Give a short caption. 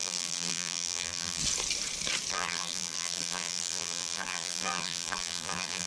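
Diced salt pork and pork rind frying in hot vegetable oil in a cast iron Scotch bowl, rendering down toward browned scrunchions: a steady sizzle with frequent crackles and pops, as a spoon stirs the pieces.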